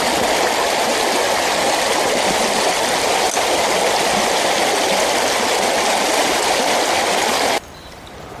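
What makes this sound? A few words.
stream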